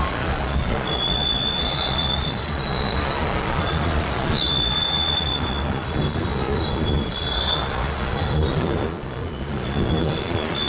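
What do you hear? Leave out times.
A rail train's flatcars, loaded with welded rail, rolling past with their wheels squealing in high, wavering tones over a steady low rumble of wheels on track.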